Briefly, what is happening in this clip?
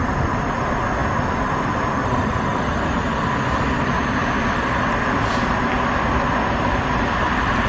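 Steady background noise of city traffic, a constant wash of sound with no distinct events.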